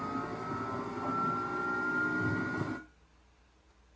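Sports car engine running hard at speed as the car races past, a rising whine over a dense roar. It cuts off abruptly about three seconds in, leaving a low hiss.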